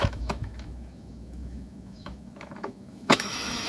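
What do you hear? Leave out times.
Hands handling the plastic casing of a Panasonic IH rice cooker: a few light clicks early on over a low hum.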